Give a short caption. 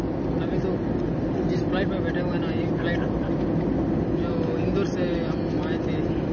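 Steady cabin noise of a jet airliner in cruise, heard inside the cabin: a loud, even rumble of the engines and the airflow. Faint voices come through in the first part.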